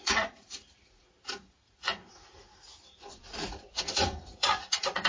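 Metal spring clip clicking and scraping against the boiler's fan housing as it is pushed over the Venturi, with a few separate sharp clicks and then a busier run of clicks and rubbing, loudest about four seconds in. The clip is on the wrong way round and does not sit firm.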